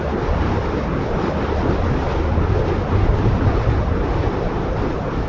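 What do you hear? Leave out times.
A steady rushing roar of moving air with a deep rumble underneath, at a loud, fairly even level.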